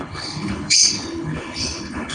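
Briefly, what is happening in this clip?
Lovebirds calling in a colony cage.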